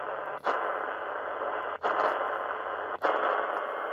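ATS25X1 shortwave receiver's speaker giving a steady rush of band noise on the 80-metre band in LSB mode. Three brief dropouts with clicks break it as the tuning knob steps the frequency.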